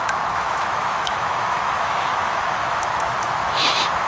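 A steady, even hiss with a few faint scattered clicks and a brief swish near the end, as a dead branch is handled and moved through reeds over floodwater.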